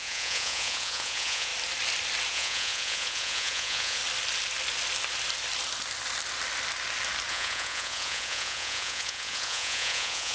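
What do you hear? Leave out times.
Tofu and tempeh sizzling steadily in a thick sauce in a nonstick frying pan while a spatula stirs them.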